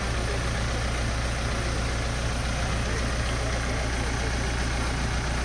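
Case 580 Super E backhoe loader's diesel engine running steadily.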